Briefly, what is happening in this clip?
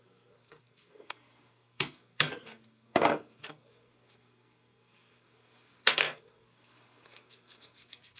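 Small hammer tapping a roll pin punch to drive the roll pin that holds a tactical latch on an AR-15 charging handle.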